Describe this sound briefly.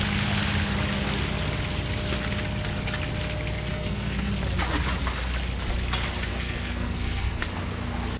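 A crab fishing boat's engine running steadily, under seawater spraying and splashing from a deck hose, with occasional sharp knocks of crab pot gear being handled.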